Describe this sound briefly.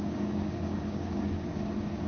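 Steady mechanical hum of industrial laundry machinery running, with several constant low tones. A few sharp clicks stand out over it.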